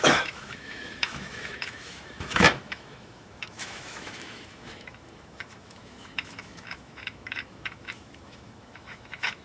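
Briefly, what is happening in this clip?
Scattered metal clicks and clinks of tools and a threaded fitting being worked at a transmission-case drain hole.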